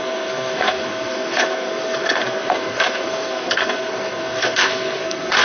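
Brass motherboard standoff being driven into a steel case plate with a nut driver: sharp metal clicks, irregular and roughly two a second, as the driver is turned and regripped, loudest in a quick cluster near the end when the standoff seats. A faint steady hum runs underneath.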